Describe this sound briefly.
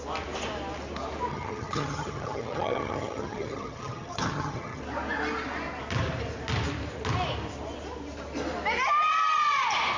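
A basketball bouncing on a hardwood gym floor a few times, ending in three quick bounces before a free throw, over steady crowd chatter.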